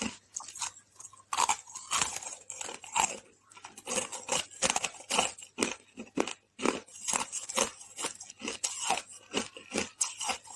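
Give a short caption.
Close-up crunching and chewing of hard, frosty ice chunks, a quick, irregular run of sharp crackling bites.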